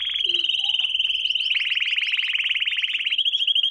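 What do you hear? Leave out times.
Domestic canary singing: long, fast trills alternate with runs of rapid rising chirps.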